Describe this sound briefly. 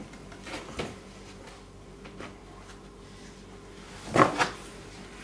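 Small clicks, taps and knocks of metal screws and wooden chair-frame parts being handled as self-tapping screws are started into the brace by hand.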